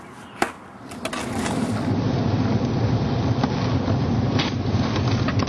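Skateboard wheels rolling on pavement: a steady low rumble that builds up about one and a half seconds in, with scattered clicks and one sharp click about half a second in.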